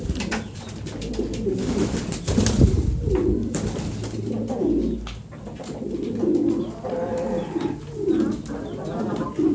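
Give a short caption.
King and French Mondain pigeons cooing over and over, several birds overlapping in short low-pitched coos.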